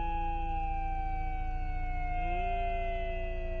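Police vehicle hooter (siren) sounding one long wail that falls slowly in pitch, with a lower tone underneath that steps up near the end. It is the growling tone police sound to warn criminals they are ready to catch them.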